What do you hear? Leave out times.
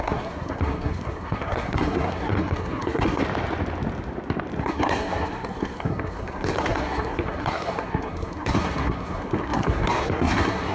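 Fireworks going off.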